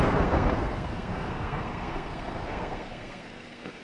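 A low, noisy rumble with no clear tone, fading away steadily over about three seconds.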